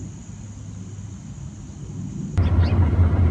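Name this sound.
vehicle engine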